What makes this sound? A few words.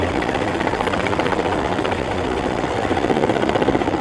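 helicopter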